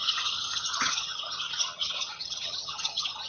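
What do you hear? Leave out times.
Pork and vegetables sizzling in a wok with a thickening oyster sauce, while a wooden spatula stirs them, its scrapes and taps against the pan heard as scattered sharp clicks and knocks.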